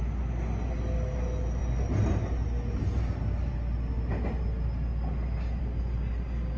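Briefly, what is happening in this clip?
JR West 223 series 2500 electric train running on the rails with a steady low rumble, its Toshiba IGBT-VVVF inverter whine slowly falling in pitch as the train slows for a station stop.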